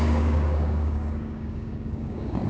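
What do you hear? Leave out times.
Semi-truck air horn blasting loud and long.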